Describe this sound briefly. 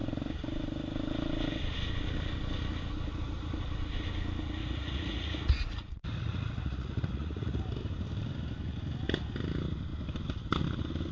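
Dirt bike's single-cylinder four-stroke engine running under way, its note rising and falling with the throttle, heard from a helmet-mounted camera with wind on the microphone.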